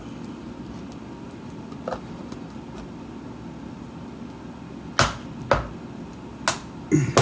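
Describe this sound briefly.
DeWalt cordless drill with a step bit boring a hole in a plastic bottle.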